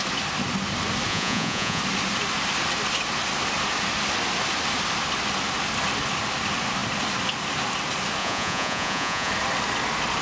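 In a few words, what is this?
rain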